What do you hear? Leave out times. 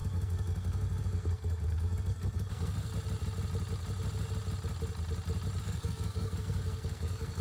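Moto Guzzi V7's air-cooled transverse V-twin engine running steadily.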